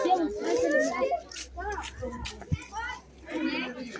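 A group of children chattering and calling out over one another.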